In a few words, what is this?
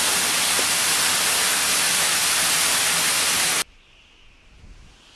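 wind and rain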